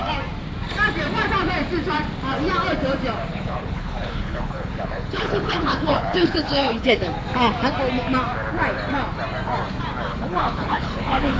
Zhongshan Rd., Dalin Township - Walking in the street
Walking in the traditional market area, lunar New Year, traffic sound, vendors peddling
Binaural recordings, Sony PCM D100+ Soundman OKM II